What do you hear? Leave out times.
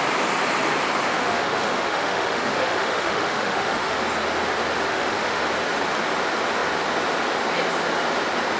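Steady road-traffic and city-bus noise from a Mercedes-Benz Citaro bus and passing traffic, with indistinct voices in the background.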